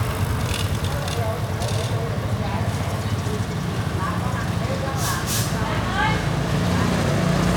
Soundscapes > Urban
Traffic Suburbs HoChiMinhCity Nov2014 NK
A recording from the suburbs of Ho Chi Minh City in Vietnam in November, 2014. Passing motorbikes and tuk-tuks can be heard, along with the sound of distant chatter and birdsong. Recorded on a Tascam DR-40. 16-bit PCM.
Motorbike, Birds, Engine, City, Asia, Suburbs, Tuk-Tuk, Ho-Chi-Minh, Vietnam, Traffic, Street, Ride